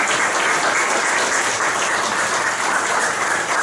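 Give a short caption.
Audience applauding: many people clapping together.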